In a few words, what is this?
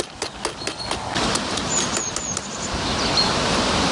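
clicks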